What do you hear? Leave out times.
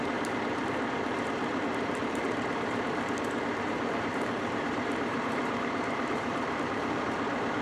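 Steady, unbroken drone of a heavy engine running.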